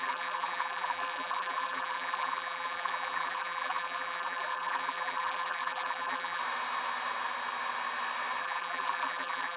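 Electric heat gun running steadily, its fan blowing a constant rush of hot air with a low steady hum.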